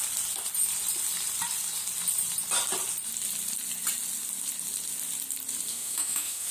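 Gongura and spinach greens with a tempering of dried red chillies, garlic and dals sizzling in a non-stick pan, a steady sizzle, with a metal spatula scraping and tapping the pan a few times as it stirs.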